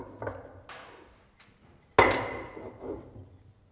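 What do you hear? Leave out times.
Wooden rolling pin knocking against steel guide bars and a wooden worktable while dough is rolled out between them: four sharp knocks.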